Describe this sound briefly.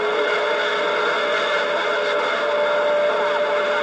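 CB radio receiver putting out loud, steady static with a steady whistle of interfering carriers running through it: the noise of a crowded channel open to long-distance skip.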